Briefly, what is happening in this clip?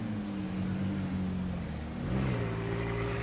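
McLaren twin-turbo V8 engines running at low speed with repeated throttle blips that rise and fall in pitch.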